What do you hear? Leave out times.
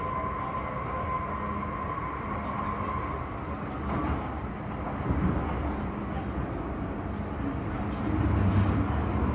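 MTR M-train electric multiple unit running through a tunnel, heard inside the car as a steady rumble of wheels on rail.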